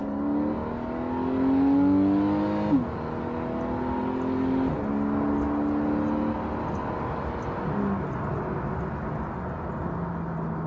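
Porsche 911 (991) Carrera 4's flat-six engine heard from inside the cabin, revving up hard under acceleration. It shifts up quickly about three and five seconds in, each shift a sudden drop in pitch. It then eases off and settles into a steady, lower drone as the car cruises.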